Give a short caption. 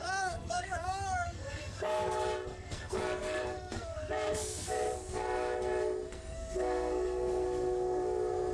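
Amtrak diesel locomotive's air horn sounding in long blasts with a few short breaks as the passenger train crawls across the diamond.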